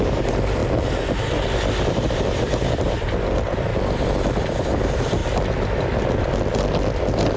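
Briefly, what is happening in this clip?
Wind rushing over the microphone of a bike-mounted camera at riding speed: a steady, loud, low rumble that stays even throughout.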